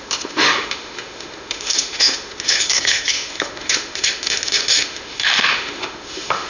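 Kitchen knife blade scraping and clicking against a geoduck clam's shell as it is worked between shell and body, in a string of short, sharp scrapes and taps.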